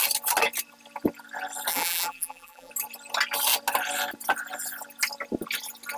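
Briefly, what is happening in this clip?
Hands handling a flat-screen TV's sheet-metal chassis and circuit boards during reassembly: irregular small clicks, taps and light knocks of metal and plastic parts. A faint steady hum runs underneath.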